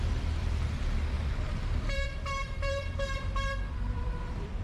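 A vehicle horn honks five short blasts in quick succession about two seconds in. Under it is the steady low rumble of engine and road noise from the moving vehicle.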